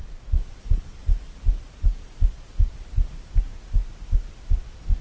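Muffled low thumps in a steady rhythm, about two and a half a second.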